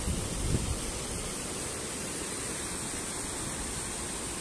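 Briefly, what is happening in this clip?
Steady rush of fast-flowing water, a mountain river or waterfall, with an even hiss.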